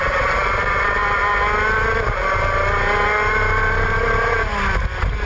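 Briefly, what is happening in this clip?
Shifter kart's two-stroke engine heard on board at racing speed, its note repeatedly climbing through the revs and dropping sharply at gear changes and corners.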